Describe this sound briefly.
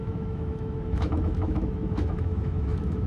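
Airbus A319 cabin noise on final approach: a steady rush of air and engine hum with a few even engine tones.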